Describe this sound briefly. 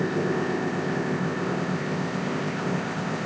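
Steady hum of heavy dockside machinery, made of several constant tones over a noisy drone.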